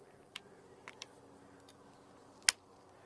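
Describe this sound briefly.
Carbon-fibre tripod legs being swung out through their leg-angle stops: a few sharp clicks of the angle locks.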